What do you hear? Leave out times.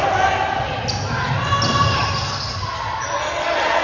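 Basketball bouncing and sneakers on a hardwood gym floor under a steady din of spectators' voices, echoing in a large hall.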